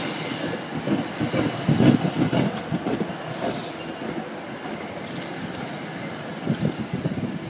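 Passenger coaches rolling past at close range as the train pulls into the station, their wheels clattering in uneven bunches over the rail joints over a steady rumble. The sound eases off toward the end as the train slows.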